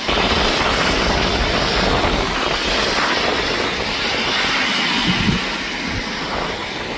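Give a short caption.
City street traffic noise.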